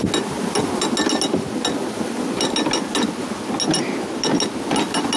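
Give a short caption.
Canal lock paddle gear being wound with a windlass, its pawl clicking irregularly over the ratchet teeth.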